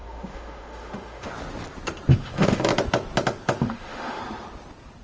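Footsteps and knocks on narrow old wooden stairs: a quick run of sharp thumps and clunks a little over two seconds in, lasting about a second and a half.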